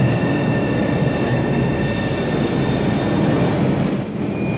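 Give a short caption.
A new CRRC-built MBTA Orange Line subway train pulls into the station and rolls past along the platform as it brakes.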